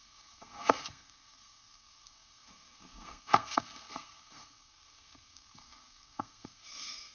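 Scattered knocks and taps of kitchen utensils during food preparation: one about half a second in, a sharper one about three seconds in, two light ticks a little later, then a brief hiss about six and a half seconds in.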